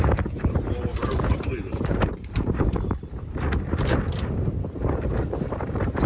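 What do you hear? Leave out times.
Strong gusting wind buffeting the microphone.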